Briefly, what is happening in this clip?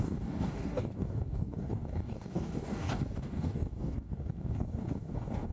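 Diesel-hauled passenger train in motion, heard from an open carriage window: wheels rumbling and clattering over the rails, with wind buffeting the microphone.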